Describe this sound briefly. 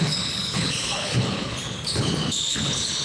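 Basketball game play: the ball bouncing on the court and sneakers squeaking in short high chirps, with players' voices.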